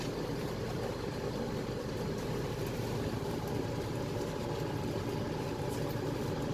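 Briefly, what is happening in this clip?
Steady engine and running hum of a KL6850A2 low-floor midibus, heard from inside the passenger cabin.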